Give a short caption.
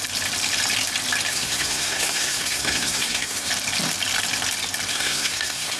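Bone-in kalbi short ribs deep-frying in hot oil in a copper pot: a steady, dense sizzle with fine crackling.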